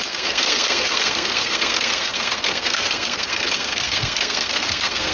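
Heavy rain falling steadily, with many sharp, close drop hits in a dense hiss. A few short low thumps come near the end.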